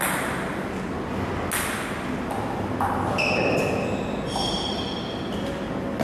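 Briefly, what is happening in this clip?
Table tennis balls clicking and pinging on the table and bats, many short bright ticks at uneven intervals.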